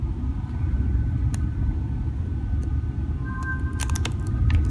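Small clicks and taps of a hand handling a smartphone in its cardboard retail box, most of them about four seconds in, over a steady low background rumble.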